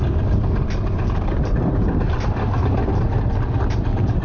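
A boat engine running steadily, a low rumble.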